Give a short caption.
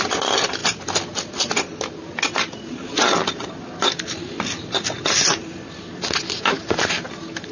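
Small plastic parts of a toy coin bank being handled: the gearbox casing, nylon gears and outer housing give scattered light clicks and taps, with a few short scraping rustles between them.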